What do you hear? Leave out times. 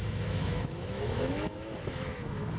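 Cars accelerating away one after another, their engines revving up through the gears: each note climbs, drops at a gear change and climbs again.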